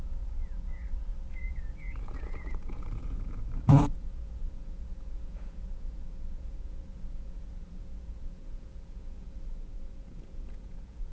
In the collection of the all-animals eating, here is the fly. It was very complicate to elaborate a strategy to record this kind of insect, fierce and moving. I disposed a very attractive carrion, a too old dry cat food. It was disgusting. Above, I put a transparent plastic box with a big hole done on purpose. I sticked a recorder exacly above the carrion (poor recorder !), with no more than 5 millimeters free, and I let the fly go on. The 5 millimeters free space is inteded to force the fly to walk on the recorder as the outside of the carrion was enveloped in a plastic film, the free space to lick was the recorder side. A moment, two flies are interested but the second one is distant. You can here the first insect fly over, it licks and immedialy, feel insecure. It walks again to carrion, licks, walk, fly... This is a fly life...
5 June 2016, 14:25